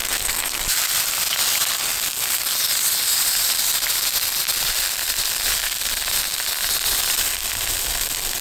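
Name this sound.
frying steak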